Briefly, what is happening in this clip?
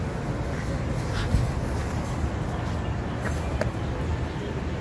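A few sharp, separate clicks from the stiletto heels of leather thigh boots on a stone-tiled walkway.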